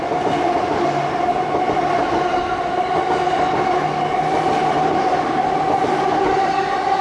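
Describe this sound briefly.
Yamanote Line E235 series electric train running close past. Its traction motor whine rises slowly in pitch as it gathers speed, over the noise of its wheels on the rails.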